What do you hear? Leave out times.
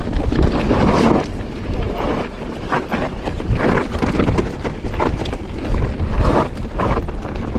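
Mountain bike descending a rough trail: tyres rolling over dirt and rock, and the bike rattling with frequent knocks. Wind noise on the microphone.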